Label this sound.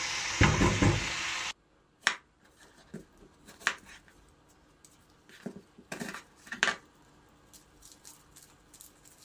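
frying meat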